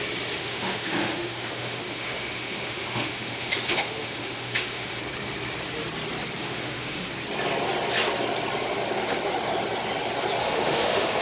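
Liquid running from the tap of a stainless-steel drink urn into a plastic cup over a steady background rumble, with a few light clicks and knocks. The rumble grows louder about seven and a half seconds in.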